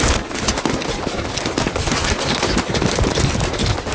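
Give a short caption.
Footsteps crunching irregularly over dry twigs and brush debris, with many sharp cracks and snaps.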